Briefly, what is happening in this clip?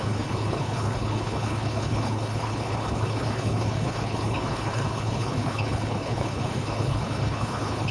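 Steady road and engine noise inside a car cabin at highway cruising speed, with a strong low hum. Faint, short high beeps come now and then at irregular intervals.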